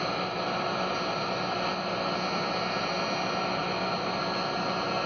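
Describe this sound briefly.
Steady whirring hiss of the Maslow CNC's router running, with no clear pitched whine.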